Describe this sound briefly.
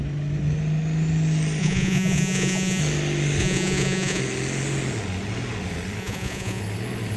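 International Harvester 1066 Turbo tractor's turbocharged six-cylinder diesel running flat out as it pulls a weight-transfer sled.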